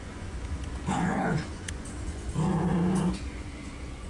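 Coton de Tulear dogs at play growling twice, each growl under a second long: once about a second in and again about two and a half seconds in.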